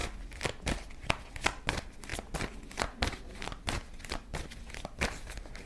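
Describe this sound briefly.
Tarot cards being shuffled and handled.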